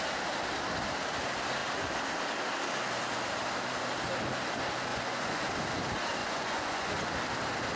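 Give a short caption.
Ocean surf breaking and washing ashore, a steady rush of white water.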